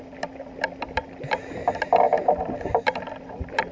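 A musky thrashing and splashing at the surface beside the boat, loudest in the middle, over a run of sharp irregular ticks from a fishing reel's drag as the fish pulls line.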